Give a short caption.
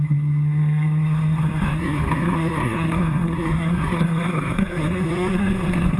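The 2008 Suzuki Hayabusa's inline-four engine runs steadily as heard from the bike itself, over a constant rush of noise. The engine note falls and rises a few times as the throttle and revs change through the bends.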